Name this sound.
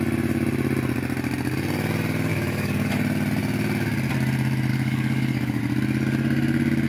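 motorcycle engine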